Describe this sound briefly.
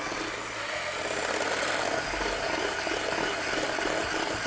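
Electric hand mixer whipping cream cheese, powdered sugar and heavy cream into a thick frosting.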